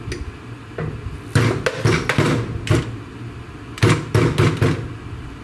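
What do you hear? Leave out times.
Irregular sharp knocks and clacks of hard objects. A few single taps come first.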